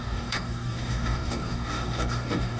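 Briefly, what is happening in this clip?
Microfiber towel wiping the plastic ledge of a pickup's roof-mounted third brake light opening, with scattered sharp clicks and taps.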